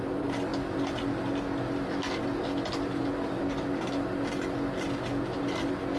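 Small clicks and taps of plastic and metal parts as a stand fan's pole is fitted into its base, with one sharper click about two seconds in, over a steady low hum.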